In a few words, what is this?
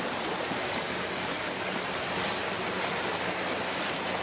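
ocean waves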